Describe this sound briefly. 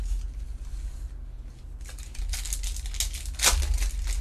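Foil wrappers of 2020 Topps Chrome Formula 1 trading-card packs crinkling and rustling as the packs are pulled from the hobby box, handled and torn open, in a string of short sharp crackles. A steady low hum runs underneath.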